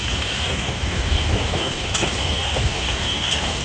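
Wind buffeting the microphone with a low, uneven rumble, over a faint steady outdoor hiss.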